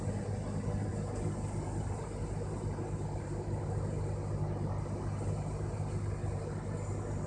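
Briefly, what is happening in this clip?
Steady drone of a light aircraft's piston engine and propeller, heard inside the cabin with rushing air noise.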